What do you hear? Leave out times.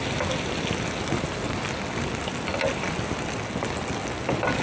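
Peri peri chicken pieces sizzling on a hot grill pan, a steady hiss, with a few sharp clicks of metal tongs.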